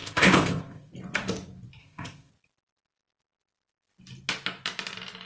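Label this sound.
plastic toy pieces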